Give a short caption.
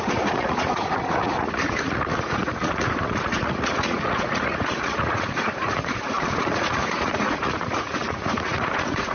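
Intercity passenger train coach running along the line: a steady rushing noise with a fast, continuous clatter of wheels over the rails, heard from just outside the coach window.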